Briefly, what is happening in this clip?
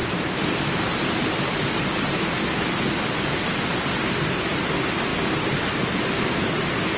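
Jungle ambience recording.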